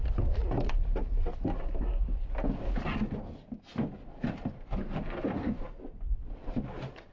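Irregular knocks, clunks and rustling as a deer carcass is handled and loaded into a pickup truck bed, with a low rumble of wind on the microphone that drops away about halfway through.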